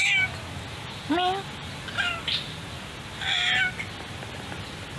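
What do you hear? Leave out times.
Tortoiseshell-and-white cat meowing repeatedly.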